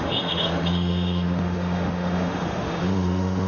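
Motor vehicle engine running steadily under road and wind noise, its note getting fuller about two and a half seconds in, as if under more throttle.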